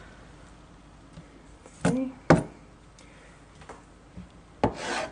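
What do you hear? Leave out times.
Chef's knife blade scraping across a plastic cutting board, working seeds and membranes off roasted pepper flesh. There are three separate short scrapes.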